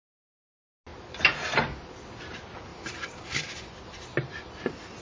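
Wood knocking and rubbing on wood as a turned wooden urn piece is pushed and twisted onto a hand-chased threaded wooden insert in a stopped lathe's chuck, with several sharp clicks. This is a trial fit, and the threads are binding too tight to screw all the way down. The first second is silent.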